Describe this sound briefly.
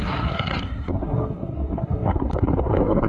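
Wind buffeting the microphone in uneven gusts, strong enough that she can hardly stand.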